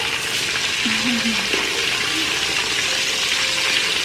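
Hot oil sizzling steadily as a whole scored pomfret deep-fries in a wok, late in the frying when the fish is golden and nearly cooked through.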